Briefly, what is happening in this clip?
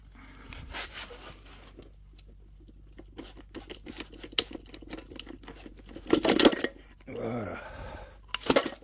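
Steel gear shafts, gears and selector forks of a Peugeot 207 manual gearbox clicking and scraping against the aluminium casing as the gear assembly is worked loose and lifted out.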